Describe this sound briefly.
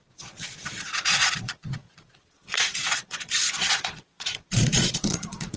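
A square sheet of thin coloured paper being folded by hand into a triangle: repeated bursts of paper rustling and sliding as it is lifted, creased and smoothed, with a couple of soft knocks against the table.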